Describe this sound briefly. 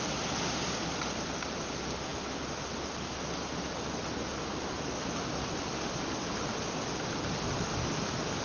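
Steady wind noise, an even hiss with no rhythm.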